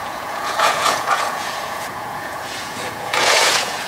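Sheets of printed paper rustling as they are handled: faint brushes about a second in, then a short, louder swish of paper near the end.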